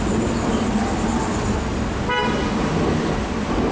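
Steady low rumble with one short, pitched horn toot a little over two seconds in.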